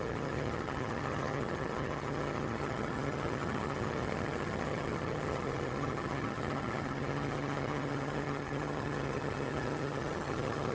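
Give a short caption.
12-valve Cummins 5.9 L inline-six diesel with compound turbochargers running steadily, heard from inside the cab, with the big turbo whistling over the engine.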